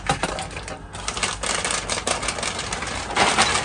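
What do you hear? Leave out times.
A speargun being handled: an irregular run of clicks, knocks and rattles.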